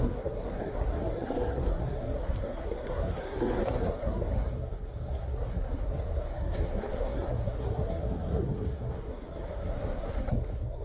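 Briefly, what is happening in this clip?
Seawater surging and washing between concrete breakwater tetrapods, with wind buffeting the microphone in a steady low rumble.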